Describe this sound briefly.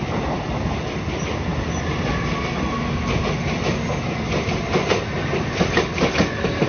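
Mumbai suburban local train (electric multiple unit) running at speed, heard from its open doorway: a steady rumble with clickety-clack of the wheels over rail joints.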